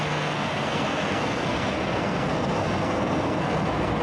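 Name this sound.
jet engine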